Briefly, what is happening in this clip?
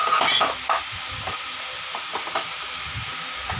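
Clicks, knocks and a brief scraping rattle of a plastic induction-cooktop casing being handled and a screwdriver worked at its base screws.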